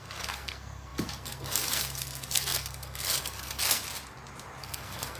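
Thin plastic bag crinkling in a run of irregular rustles as it is handled, with one light click about a second in.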